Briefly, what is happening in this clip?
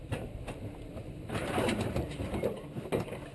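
Alpine mountain coaster sled riding its metal rail track: a steady rattle and rumble from the wheels, with frequent sharp clicks and knocks as it runs over the track.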